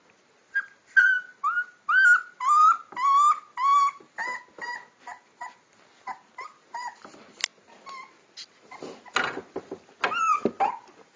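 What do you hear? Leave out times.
Two-week-old Alaskan Malamute puppies whimpering and yelping: a long run of short, high cries, the first ones sliding down in pitch.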